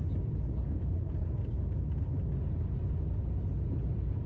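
Steady low rumble of an Italo high-speed train running, heard from inside the passenger cabin.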